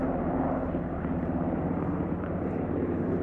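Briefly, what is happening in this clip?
Sikorsky UH-60M Black Hawk helicopter lifting off and departing: the steady whine of its twin turboshaft engines under the beat of its four-blade main rotor.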